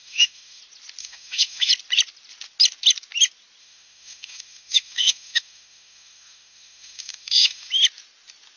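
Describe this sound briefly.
Ospreys calling in alarm: long runs of rapid, short, high-pitched whistled chirps.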